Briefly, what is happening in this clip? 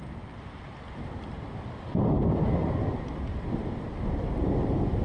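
Thunderstorm at night: a steady hiss of rain.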